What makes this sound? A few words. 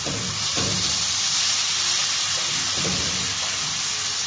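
frying food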